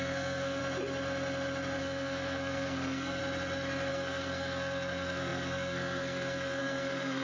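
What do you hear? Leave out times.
Tormach CNC lathe turning the outside diameter of a 6061 aluminum wheel across its holes, an interrupted cut. The cut gives an unusual steady pitched hum with several overtones.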